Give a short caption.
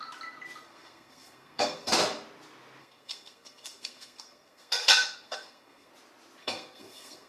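Metal saucepan and steel strainer bowl clanking as noodles are drained.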